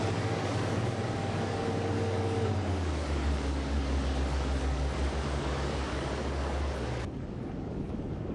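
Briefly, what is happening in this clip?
Motorboat engine drone with wind buffeting the microphone and rushing water, as from a boat running fast alongside a foiling yacht.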